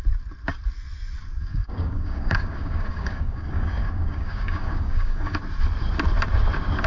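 Wind buffeting a helmet-mounted camera's microphone as a BMX bike rides along a dirt track, with a steady low rumble and scattered clicks and knocks from the bike rattling over the bumps, the sharpest about two and a half seconds in.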